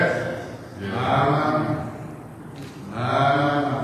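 A man's voice in three drawn-out phrases of about a second each, held on a steady pitch in a chant-like way rather than in quick speech.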